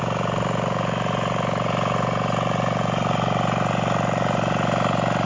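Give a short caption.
A 10 hp diesel power weeder's engine running steadily under load as it cultivates between crop rows.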